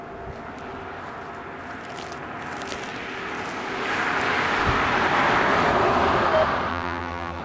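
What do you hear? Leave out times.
A road vehicle passing on the highway beside the tracks.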